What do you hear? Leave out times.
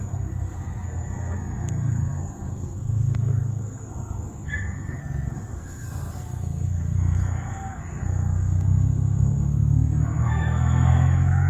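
A rooster crowing a few times.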